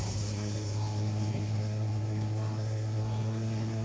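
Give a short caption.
Engine of the road vehicle carrying the camera, running loudly.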